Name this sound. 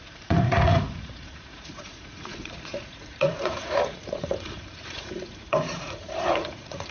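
stirring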